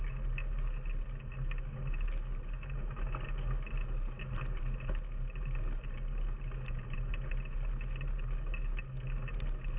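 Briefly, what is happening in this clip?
Steady wind buffeting and rumble on an action camera riding on a mountain bike over a rough dirt and gravel track, with scattered clicks and rattles from the bike.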